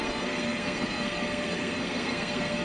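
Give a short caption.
Steady drone of a ship's machinery on an enclosed ferry vehicle deck.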